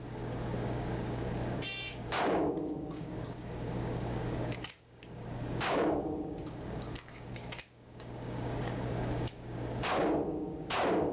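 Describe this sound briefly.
Glock 34 pistol worked through a dry reload drill.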